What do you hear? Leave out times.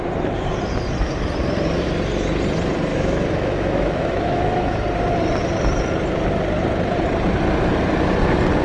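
Racing go-kart heard from onboard.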